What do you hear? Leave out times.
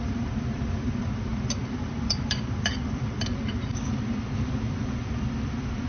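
Stir-frying in a frying pan on the stove, over a steady low mechanical rumble.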